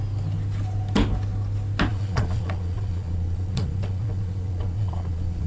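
A few sharp clicks and ticks of the parts of a Bosch dishwasher's door-balance spring mechanism as the spring is stretched by hand and its cord hooked into place. A louder click comes about a second in, followed by lighter ones.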